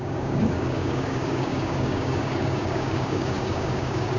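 Chicken pieces in a tomato-and-spice masala bubbling and sizzling steadily in a wok, with a faint low hum underneath.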